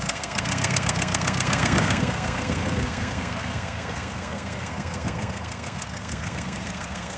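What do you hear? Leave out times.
Clark G500-Y55 LPG forklift engine running while the truck is driven, its speed rising and falling, with three brief drops in level.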